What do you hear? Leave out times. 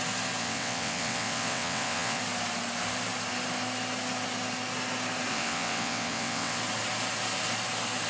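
Heavy machinery's diesel engine running under load.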